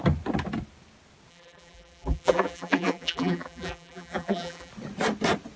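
Hard plastic condensation-water tank of an Electrolux condenser tumble dryer being handled. Plastic knocks and rubbing come in the first second, then a short pause, then a run of clicks, knocks and scraping for about three seconds.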